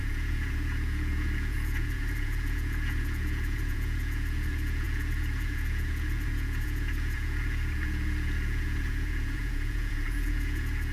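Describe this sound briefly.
Mariner outboard motor running steadily, driving a small cruiser along at an even speed; a level drone that does not change.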